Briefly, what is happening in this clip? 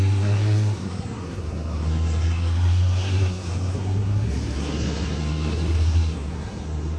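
Cammed V8 of a Chevrolet Impala SS running with a deep, loud exhaust rumble that swells louder a few times, heard right after the muffler shop has finished work on its exhaust.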